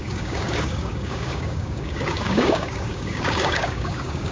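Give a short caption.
Moving water and wind noise on the microphone.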